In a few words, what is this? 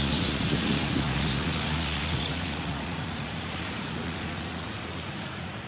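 ambient noise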